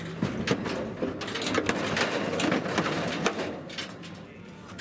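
A horse's hooves knocking and clattering on a pickup truck's bed and stock rack as it steps down out of the truck. The knocks stop about three and a half seconds in, once the horse is on the grass.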